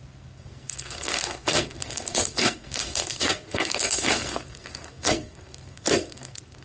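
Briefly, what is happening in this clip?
Hands squeezing and kneading glossy slime, trapped air popping and crackling in quick runs of sharp clicks.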